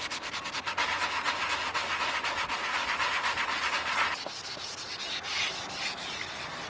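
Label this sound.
sandpaper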